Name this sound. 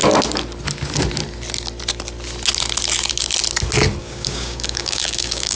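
booster pack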